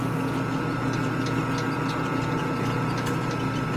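Machine tool, most likely a milling machine, running steadily with an even hum and a few held high tones, and faint scattered ticks.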